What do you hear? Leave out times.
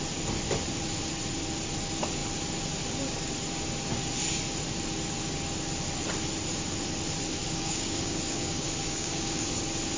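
Steady machine-shop hum from running machinery.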